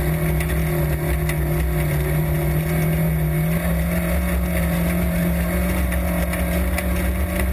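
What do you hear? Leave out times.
Side-by-side UTV engine running at a steady pitch under a loud low rumble while the vehicle drives through a creek.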